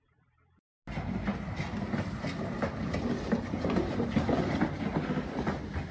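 Dense, rattling scraping clatter of an SUV driving on a wrecked, flat front tyre with its front bumper hanging loose. It starts abruptly about a second in, after near quiet.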